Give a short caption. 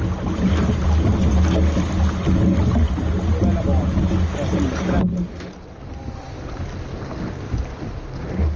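Wind buffeting the camera's microphone in a heavy low rumble, with water rushing along the hull of a sailboat under way.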